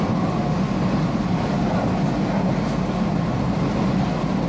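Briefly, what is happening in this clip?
Cabin noise of a Kawasaki–CRRC Sifang C151C metro train running at speed on its track.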